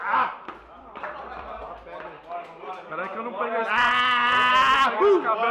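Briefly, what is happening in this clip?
Men's voices talking and calling out over one another without clear words.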